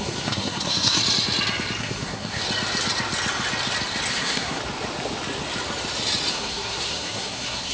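A small engine running steadily with a fast, even putter, with a hiss that swells up a few times over it.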